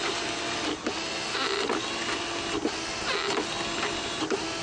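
Windshield-wiper motor driving one wheel of a remote-controlled lawnmower through a chain, running with a faint steady whine broken by a few sharp clicks and two short scraping rattles. Only one drive motor is fitted, so the mower lacks traction.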